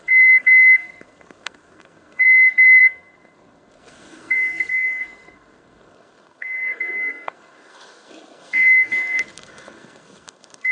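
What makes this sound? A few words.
beeper collar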